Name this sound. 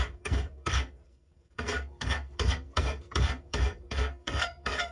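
welder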